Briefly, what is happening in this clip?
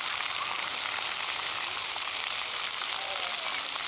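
Splash-pad ground jets spraying arcs of water that patter onto wet pavement, a steady hiss like rain.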